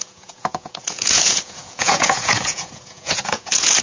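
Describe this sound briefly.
Funko Mystery Minis blind box being opened and its foil bag crinkled and torn open.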